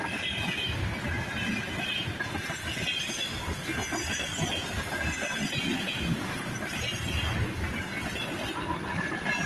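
Freight train of empty flat wagons rolling past close by: steady rumble of steel wheels on rail with rapid clickety-clack, and a high squeal that comes and goes.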